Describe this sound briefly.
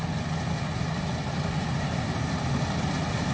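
Maxxi Bimo 102L rice combine harvester running while it cuts standing rice: a steady heavy engine hum with the rushing of the cutter and threshing gear.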